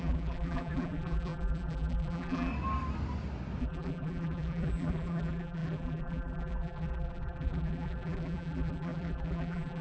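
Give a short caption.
Heavy diesel engines of dump trucks and an excavator running steadily, a continuous low rumble.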